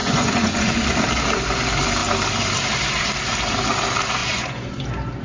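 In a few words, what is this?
water tap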